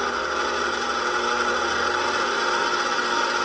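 KitchenAid Professional 600 stand mixer running steadily, its motor whirring as the wire whip beats a frothy batter in the stainless steel bowl. The sound cuts off suddenly just before the end.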